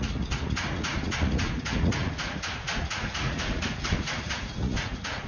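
Chain-link fence being shaken hard by hand, its wire mesh rattling in quick, even clashes, about four to five a second, that stop just before the end.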